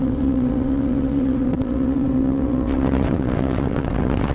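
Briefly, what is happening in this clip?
Yamaha 70 hp three-cylinder two-stroke outboard running at speed.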